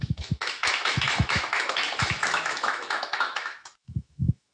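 Audience applauding, a dense patter of many hands that dies away after about four seconds, followed by two soft thumps.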